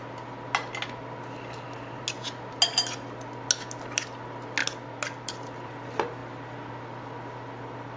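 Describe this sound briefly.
A metal fork clinking and scraping against a tuna can and a ceramic bowl in short, irregular clicks as canned tuna is forked out and stirred with mayonnaise. A steady low hum runs underneath.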